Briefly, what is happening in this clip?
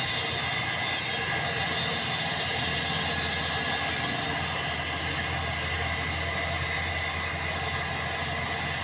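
Walk-behind concrete floor saw with a petrol engine running steadily while its water-fed diamond blade cuts a concrete floor.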